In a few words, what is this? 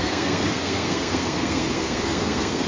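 waterfall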